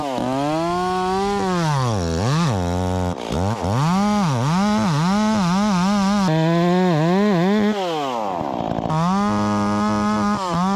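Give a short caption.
Stihl 044 two-stroke chainsaw running at high revs and cutting wood. Its pitch dips and recovers again and again, and falls back low a few times.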